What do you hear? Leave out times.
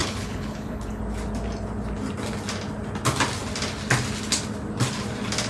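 Dried quinoa pretzels being dropped one at a time into a foil-lined kraft paper pouch.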